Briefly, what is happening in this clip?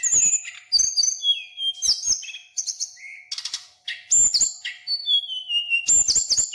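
Male snowy-browed flycatcher (sulingan gunung) singing a fast, varied, nearly unbroken run of high, thin whistled phrases.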